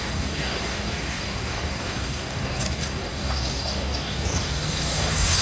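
Wind buffeting the microphone in a steady low rumble that grows stronger near the end, with a few faint high chirps about halfway through.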